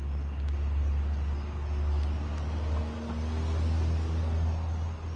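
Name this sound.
vehicle engine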